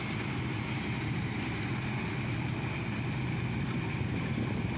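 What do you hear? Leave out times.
Asphalt cold-milling machine running steadily: a low diesel engine drone under the dense rushing of its conveyor dropping millings into a dump truck.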